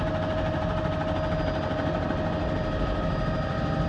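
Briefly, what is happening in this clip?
Helicopter's turbine and rotor noise heard from inside the cabin.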